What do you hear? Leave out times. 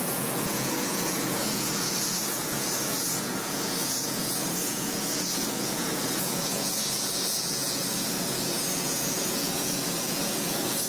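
Gas torch flame running with a steady, loud hiss as it heats metal parts.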